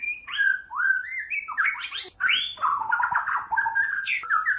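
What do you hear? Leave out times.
White-rumped shama calls used as a trapping lure: near-continuous fast runs of short chirps and harsher notes.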